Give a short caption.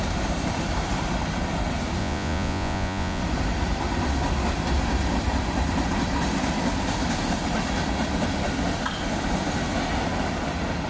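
BNSF manifest freight train's cars (tank cars, covered hoppers and boxcars) rolling slowly past. The steel wheels on the rails make a steady, continuous rumble and clatter.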